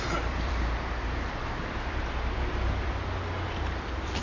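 Steady street traffic noise: motor vehicles running along a city road, a continuous low rumble under an even hiss.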